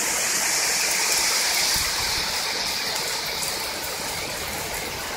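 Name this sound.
rain and wind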